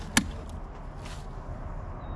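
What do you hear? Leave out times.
A plastic bucket lid being pried off and the plastic bag inside pulled back: scattered clicks, scrapes and crinkling of plastic, over a steady low rumble.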